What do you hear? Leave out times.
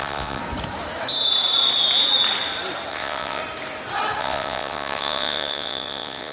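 Kabaddi players shouting during a raid, with feet and bodies thudding on the foam mat.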